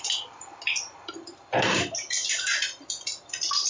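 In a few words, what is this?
frying pan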